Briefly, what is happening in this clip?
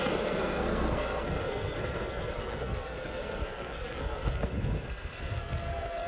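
A scooter riding along.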